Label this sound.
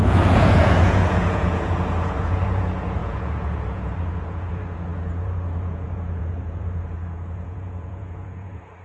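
road traffic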